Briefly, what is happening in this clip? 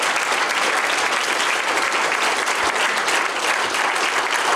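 A lecture-hall audience applauding: long, steady clapping from a standing crowd.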